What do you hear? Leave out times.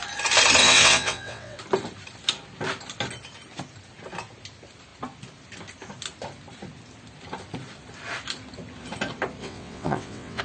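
Chain hoist rattling and clicking, with scattered metal clinks and knocks, as an engine hung from it is lowered and guided into the engine bay.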